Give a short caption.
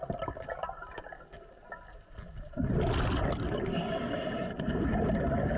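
A scuba diver breathing through an Atomic regulator: a short hiss on each inhalation.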